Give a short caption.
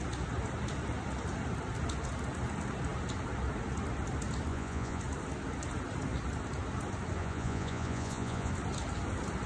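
Steady rain falling on wet pavement: an even hiss with many small ticks of individual drops.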